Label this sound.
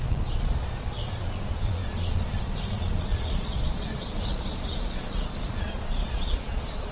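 birds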